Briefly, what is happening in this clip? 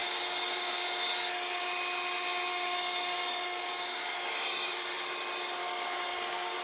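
Dirt Devil 4-amp hand vacuum running steadily, a motor whine over rushing air, as its narrow crevice nozzle sucks dust from under the keys of an organ manual.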